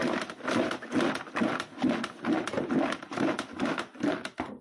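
Green chillies being mixed by hand into salted curd in a plastic bucket: wet squelching, rustling strokes, about two a second, that stop shortly before the end.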